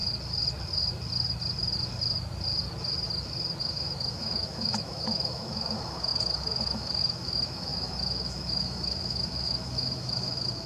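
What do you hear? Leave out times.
Steady high-pitched trill of a night-singing insect, pulsing rapidly and evenly, over a low background hum.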